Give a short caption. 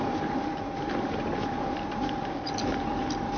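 Electric bike motor whining steadily at full assist while climbing a steep path, working hard under load, with light clicks and rattles from the bike over the ride.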